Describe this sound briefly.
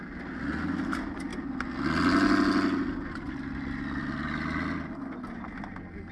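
Range Rover V8 engine working under load off-road.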